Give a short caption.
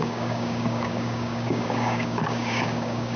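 Light, scattered taps and clicks as a hand presses a glued luxury vinyl plank down into place, over a steady low hum.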